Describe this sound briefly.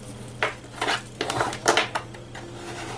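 Craft tools handled on a work board: a paintbrush wiped in a cloth rag and a plastic card pressed and rubbed over a coaster, giving scattered short knocks, clicks and scrapes. A steady low hum runs underneath.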